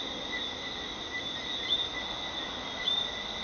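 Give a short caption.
Night chorus of treefrogs.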